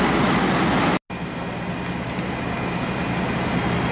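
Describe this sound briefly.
Fire apparatus diesel engine running steadily, a constant low hum.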